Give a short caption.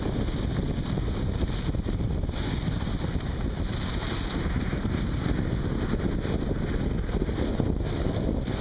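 Steady wind buffeting the microphone on the deck of a sailing yacht under sail, over the rush of water along the hull.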